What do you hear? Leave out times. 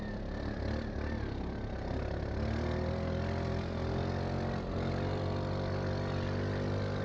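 Linhai 400S Dragonfly ATV engine running steadily under way.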